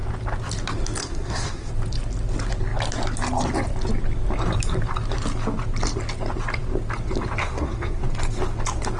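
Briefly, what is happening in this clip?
A person eating pasta close to the microphone: continual chewing and biting.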